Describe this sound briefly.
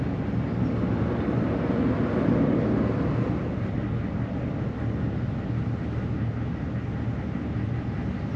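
Steady hum of traffic, with two vehicles passing.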